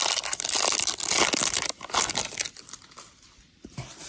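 Foil wrapper of a trading-card pack being torn open, with dense crinkling for about two seconds and a loud rip about one and a half seconds in. After that come only faint taps as the cards are handled.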